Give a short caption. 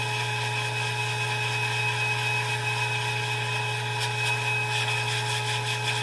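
High-velocity dog force dryer running steadily, a motor whine with several steady tones over rushing air, as its flat nozzle blows loose undercoat out of a wet double coat.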